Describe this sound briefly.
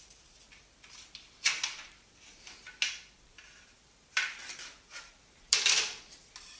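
A US Robotics external modem's plastic case and circuit board being handled.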